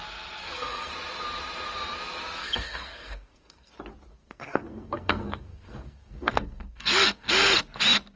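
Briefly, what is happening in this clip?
Hand woodworking on wood: a bench plane taking repeated strokes along a wooden block, shaving it down, with stretches of steady rubbing between runs of strokes.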